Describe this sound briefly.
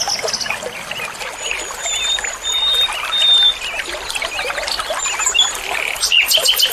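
Small songbirds calling in runs of short, sharp chirps repeated several times in a row, over a steady trickle of flowing water.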